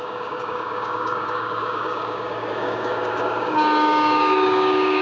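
Bachmann OO-gauge Class 70 model locomotive's LokSound DCC sound decoder (Coastal DCC sound file, EM1 speaker) playing the diesel engine running, which grows louder as the model approaches. About four seconds in, the two-tone horn sounds: the low note first, then the high note joins, and both are held.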